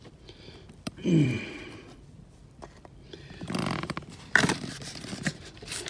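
Trigger spray bottle squirting water in quick repeated bursts to wash mud off a freshly dug stone point on a steel shovel blade. The squirting is at the very start and again from about four seconds in. About a second in there is a short, low sound that falls in pitch.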